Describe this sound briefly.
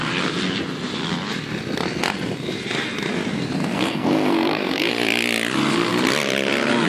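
Motocross dirt bike engines revving up and down as they ride the dirt track, their pitch rising and falling over and over with gear changes and throttle.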